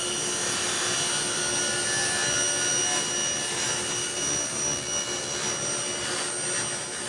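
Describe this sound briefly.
Table saw running, its blade cutting the first kerf through the crosscut sled's laminate-covered plywood base as the sled is pushed across.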